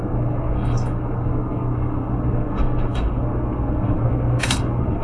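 A few light plastic clicks and taps as hands press a laptop's bottom cover back into place, the sharpest click near the end, over a steady low hum.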